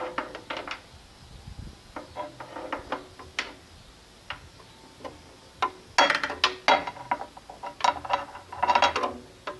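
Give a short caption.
Portable table saw's blade guard and parts around the blade being handled with the saw switched off: scattered metal and plastic clicks, clanks and rattles.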